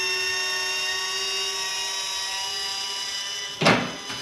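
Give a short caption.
Electric linear actuator motor whining steadily as it drives the quick-attach lock levers open.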